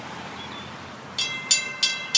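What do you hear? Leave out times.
Railroad grade-crossing warning bell ringing in rapid, evenly spaced strokes while the crossing gates lower, warning of an approaching train.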